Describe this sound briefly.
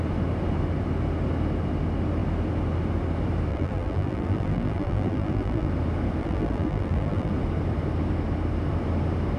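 Steady in-flight cabin noise of a Boeing 737-800, heard inside the cabin from a window seat over the wing: the drone of its CFM56-7B turbofan engines and the rush of air past the fuselage, with a strong low hum underneath.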